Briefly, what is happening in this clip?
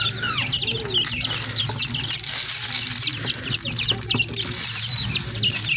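Many small birds chirping and peeping at once in a dense, overlapping chatter.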